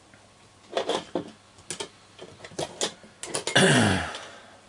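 Several light clicks and taps as small metal-cased transistors are picked up and handled on a cutting mat. About four seconds in comes the loudest sound, a short breathy vocal sound that falls in pitch.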